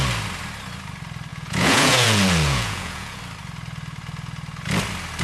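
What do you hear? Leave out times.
BMW R 1300 GS boxer-twin engine through an Akrapovič titanium slip-on exhaust, revved again and again from idle: about twenty quick throttle blips that fall back to idle.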